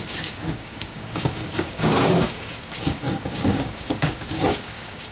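Spatula stirring and scraping thick cold-process soap batter in a plastic measuring pitcher. A longer scrape comes about two seconds in, followed by a few light knocks and scrapes of the spatula against the pitcher.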